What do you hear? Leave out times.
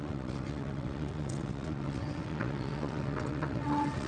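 Doosan excavator's diesel engine and hydraulics running steadily, heard from the cab, with several bouts of crackling and snapping as the bucket works through brush and branches in the ditch.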